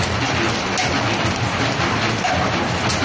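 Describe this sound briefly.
Water dripping irregularly off wet foliage after rain.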